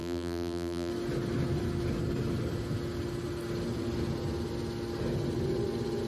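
Hydraulic scrap metal baler's power unit, electric motors driving the hydraulic pumps, running with a steady hum and whine.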